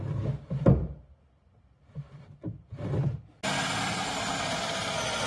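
A plywood drawer slides in and shuts with a thump about a second in. Past the middle, a cordless drill with a hole saw cuts steadily through a plywood drawer front for about two seconds, boring a finger-pull hole, and stops just before the end.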